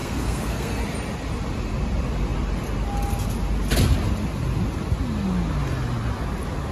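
Steady low rumble of road traffic, with a sharp click about three and a half seconds in and a low hum sliding down in pitch soon after.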